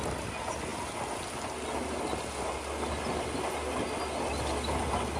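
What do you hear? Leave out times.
Shantui crawler bulldozer working: its diesel engine runs steadily under load while the steel tracks clank and squeal as it pushes stone.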